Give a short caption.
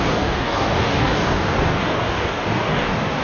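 Sea surf and wind buffeting the microphone: a steady rushing noise.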